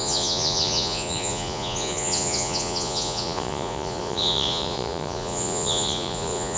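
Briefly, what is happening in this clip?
Small birds chirping and trilling over and over, high-pitched, over a faint steady background hum.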